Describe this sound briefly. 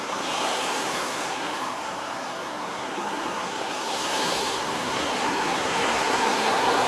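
Road traffic noise: a motor vehicle passing on the road.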